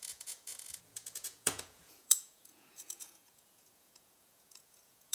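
Oil-fed Toyo glass cutter scoring a line across red stained glass: a fine, crackling run of small ticks for about two seconds. Then two sharp clicks, a little past two and nearly two seconds in, and a few faint ticks.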